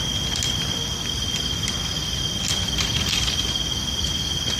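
Steady, high-pitched chorus of night insects, crickets, with a few short clicks and knocks scattered through it.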